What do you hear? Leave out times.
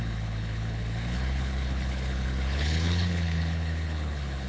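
Off-road vehicle's engine working hard, revved up and down again and again as it climbs and crawls.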